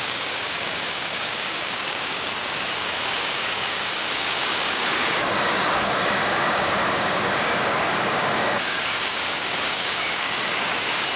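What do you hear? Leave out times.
F-35B jet engine noise at high power, in STOVL mode with the lift fan running, a loud, steady rushing jet sound. It changes abruptly several times between separate clips.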